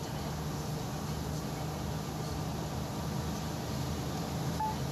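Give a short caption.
Steady engine and road noise heard from inside a vehicle's cab while it drives at road speed, a low, even hum.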